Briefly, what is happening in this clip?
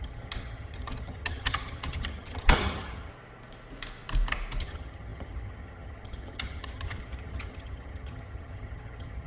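Typing on a computer keyboard: irregular runs of key clicks with short pauses, over a steady low electrical hum.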